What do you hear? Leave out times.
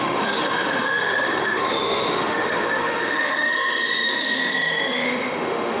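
MBTA Red Line subway train pulling into an underground station: a steady rumble of wheels on rail with a steady whine.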